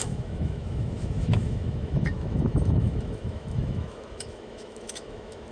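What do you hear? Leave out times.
Stick (arc) welding: the electrode's arc crackles and hisses loudly.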